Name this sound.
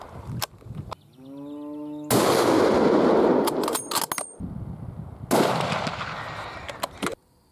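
rifle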